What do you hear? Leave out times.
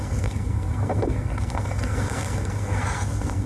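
Gloved hands crumbling and squeezing wet white sand-cement clumps into water in a basin, making gritty crunches and crackles.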